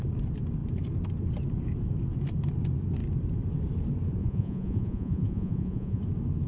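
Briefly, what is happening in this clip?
Car driving through a blizzard on a snow-covered road, heard from inside the cabin: a steady low rumble of engine, tyres and wind.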